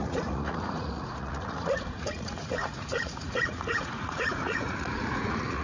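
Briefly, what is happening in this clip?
A dog whimpering and yipping in a string of short, high cries, some coming in quick runs.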